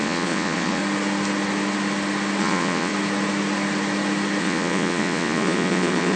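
Steady low electrical hum over an even faint hiss: background noise from the room or recording device.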